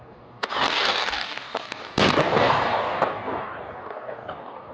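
Fireworks going off: a sharp bang about half a second in with a hissing crackle after it, then a louder bang about two seconds in followed by crackling that fades out.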